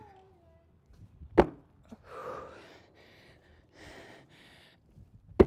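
Two sharp thuds about four seconds apart as sneakers land on a wooden plyometric box during box hops, with hard breathing in between.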